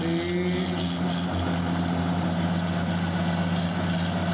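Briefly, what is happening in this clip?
Mahindra 575 and New Holland 3630 diesel tractor engines running hard under load in a tractor tug-of-war.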